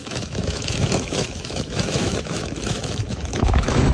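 Crinkling and rustling of a shiny plastic gift bag being handled close to the microphone, with one sharp thump about three and a half seconds in.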